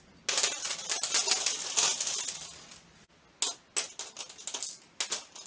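Wooden cocktail sticks dropped by the handful onto a sheet of paper, clattering as they land: a dense rattle of many small clicks for about two and a half seconds, then a few single clicks as more sticks fall.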